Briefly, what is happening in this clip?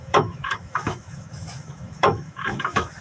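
ACDelco two-ton hydraulic floor jack being pumped by its handle while it lifts the rear axle of a truck.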